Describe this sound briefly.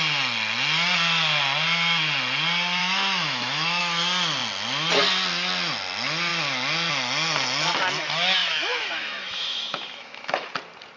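Chainsaw cutting into a large tree trunk, its engine pitch dipping and recovering again and again as the chain bites.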